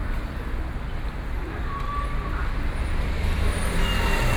Fuxing Road, Shanghai - At intersection
Walking on the road, Pedestrians, Traffic Sound, Binaural recording, Zoom H6+ Soundman OKM II
26 November 2013, ~18:00